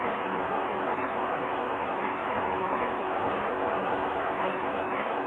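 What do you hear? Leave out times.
Shallow river rushing and splashing over rocks in a riffle, a steady rush of water.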